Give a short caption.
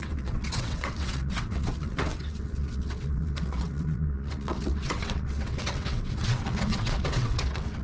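Cardboard packaging being cut open and handled: a knife slitting the box, flaps and paper inserts rustling and scraping, with scattered clicks and knocks.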